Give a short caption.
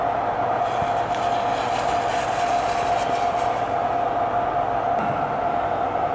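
Steady whirring hum of running studio lighting gear, a fan-like drone with one held mid-pitched tone, unchanging throughout.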